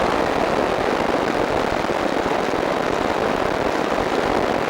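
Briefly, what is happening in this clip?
Steady loud rush of airflow with a crackling hiss, picked up by the onboard microphone of an Easy Glider RC model in flight.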